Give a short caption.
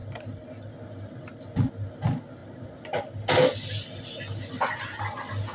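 Wooden chopsticks clicking, tapping and scraping in a plastic noodle tray while noodles are eaten.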